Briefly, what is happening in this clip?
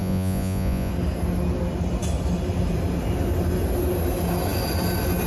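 Freight train of autorack cars rolling past close by.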